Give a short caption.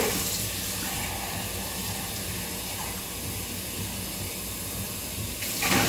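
Kitchen faucet running steadily into the sink while a container is rinsed under the stream.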